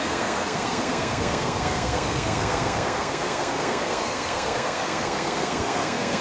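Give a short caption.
Shallow mountain stream running steadily over stones, a continuous rushing and babbling of water.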